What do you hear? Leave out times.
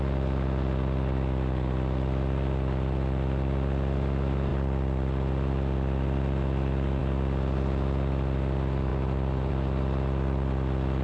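Paramotor engine and propeller running steadily at cruise in flight.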